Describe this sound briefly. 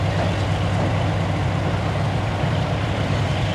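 GE diesel freight locomotives (CSX ES40DC and C40-9W) working under load as the train restarts, their engines humming steadily and the rail cars rolling behind.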